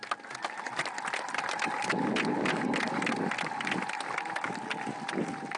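Crowd clapping, many irregular overlapping claps, with a steady high tone held underneath.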